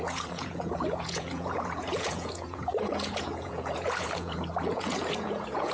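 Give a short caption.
Kayak paddle strokes.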